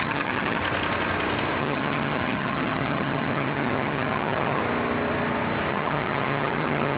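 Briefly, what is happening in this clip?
Machinery of a core-filling snack production line running: a steady, loud mechanical din with a constant high whine.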